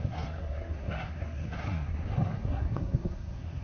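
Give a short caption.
Distant heavy earthmoving machinery, an excavator and a bulldozer, running with a steady low diesel engine rumble.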